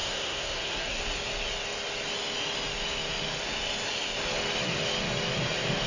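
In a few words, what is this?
power tool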